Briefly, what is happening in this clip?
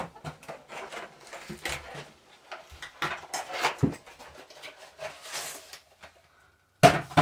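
A small cardboard box being opened and a shower-door handle unwrapped from its paper.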